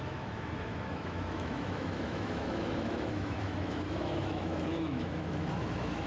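Steady road traffic noise, a haze of passing vehicles with a low engine rumble underneath.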